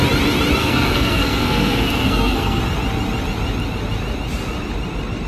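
A train running past and moving away, its noise fading steadily, with a faint whine that slides slightly down in pitch.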